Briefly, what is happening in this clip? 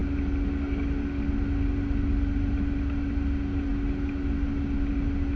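Piper Cheyenne II's twin Pratt & Whitney PT6A turboprops and propellers heard inside the cockpit as a steady drone with a constant low hum tone, as the aircraft rolls along the runway after landing.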